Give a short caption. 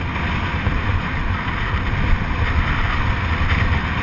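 Steady wind rushing over the microphone, with the rolling hum of a fixed-gear track bike riding laps of the velodrome.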